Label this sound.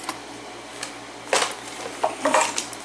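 padlock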